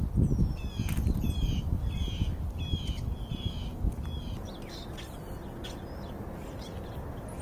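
Low thumps and rustling from black vultures pecking and tearing at a food pile right by the microphone. Over it, a bird calls a quick series of about seven short falling notes, roughly two a second, from about half a second in. Near the middle the pecking eases into a steady low rumble.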